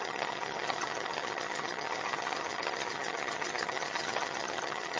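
Domestic sewing machine stitching steadily during free-motion quilting, the needle running at an even rapid rate over a steady motor whine.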